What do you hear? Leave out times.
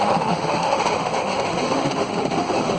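Automatic car wash spraying water onto the car, a steady rushing hiss heard from inside the cabin.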